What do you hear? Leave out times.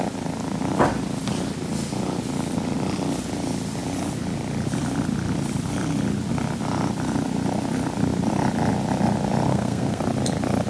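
A kitten purring steadily and faintly while being brushed with a toothbrush, with a few faint clicks and scratches scattered through.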